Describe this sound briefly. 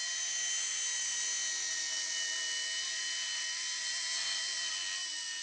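E-flite Blade mSR micro RC helicopter starting up abruptly.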